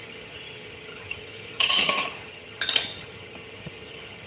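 A clear plastic bag of small metal fishing hooks being handled: two short bursts of crinkling and clinking, about one and a half and two and a half seconds in, the first louder. A faint steady hum runs underneath.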